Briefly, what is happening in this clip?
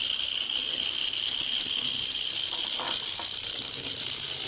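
Small 009-scale single-cylinder live steam locomotive pulling three flat cars around a table-top track.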